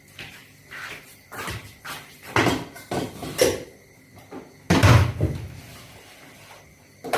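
Knocks and clatter of an electric rice cooker being handled, a string of short knocks with the loudest about halfway through, then a click as its lid is shut near the end.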